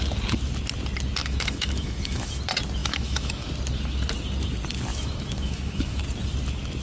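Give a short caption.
Woodland ambience.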